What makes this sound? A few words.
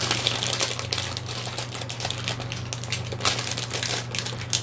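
handling noise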